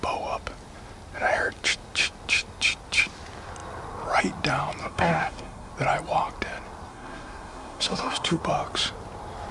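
A man whispering.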